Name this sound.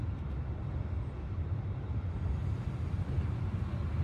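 steam locomotive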